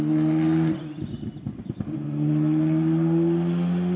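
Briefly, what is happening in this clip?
Rally cars driven hard: engines rev up and drop back through gear changes as each car goes by, several passes one after another with abrupt breaks between them.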